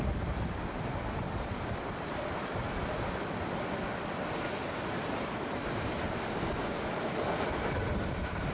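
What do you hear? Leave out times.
Freight train's covered hopper cars rolling past, their steel wheels clattering over the rail joints and the crossing in a steady, loud rumble.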